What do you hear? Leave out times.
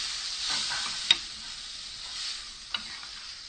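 Chopped tomatoes and onions sizzling in hot oil in a frying pan as the tempering base cooks, with a metal spoon stirring and scraping against the pan now and then.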